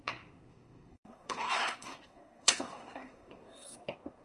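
Scissors being handled and cutting through the ends of a T-shirt-yarn tassel: a handful of faint, separate snips and clicks.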